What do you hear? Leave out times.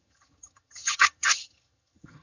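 Magazine clacking into an AR-15's magazine well and being tugged in a pull test to check that it is seated.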